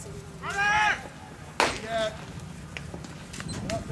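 A loud, drawn-out shouted call, then about two seconds in a single sharp crack of a baseball bat hitting a pitched ball, followed by a short voice.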